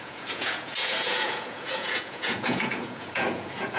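Artificial gas logs being set back onto the metal grate of a gas fireplace: light knocks and scraping, with a clunk about a second in and a sharper knock a little over three seconds in.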